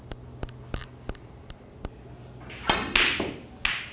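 Sharp clicks from a snooker cue, rest and balls during a shot played with the cross rest: a run of light irregular taps over the first two seconds, then a short hissy rush and a few more clicks near the end.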